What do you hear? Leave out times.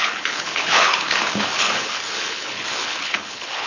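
Plastic wrapping crinkling and rustling as it is handled and pulled about, with scattered light clicks and knocks.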